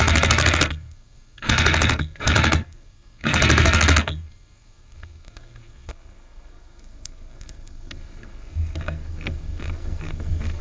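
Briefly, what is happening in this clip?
Airsoft rifle firing full-auto.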